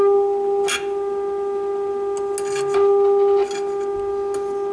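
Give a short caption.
A steady test tone from the 1936 Philco 116x radio's speaker, the signal generator's modulated 4 MHz signal picked up on the police band. Its level swells and dips several times as the oscillator trimmer is turned to peak it during alignment, with scattered clicks along the way.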